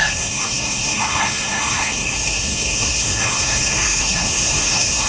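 Rural outdoor ambience: steady high insect chirring, with a few faint bird calls.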